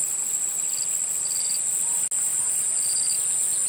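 Insects shrilling in a steady, high-pitched chorus, with short, lower-pitched buzzing notes coming in every second or so.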